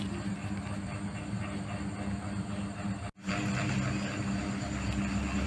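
A steady low electrical or fan-like hum with background hiss, briefly dropping out a little past halfway where the footage is cut.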